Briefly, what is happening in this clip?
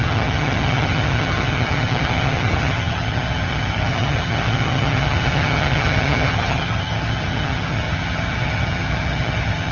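Crane truck's diesel engine running steadily.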